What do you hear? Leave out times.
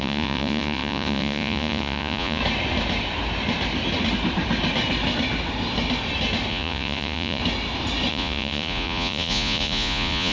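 Express passenger train passing close at speed: faint as it nears.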